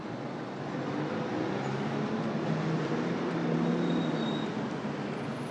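City street traffic noise with a vehicle's engine hum passing, swelling to a peak about three and a half seconds in and then easing off.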